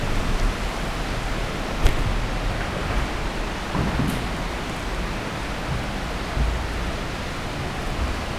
ex Soviet military base, Vogelsang - inside building during thunderstorm
seeking shelter inside building, during thunderstorm
(SD702, MKH8020)
Zehdenick, Germany, June 2017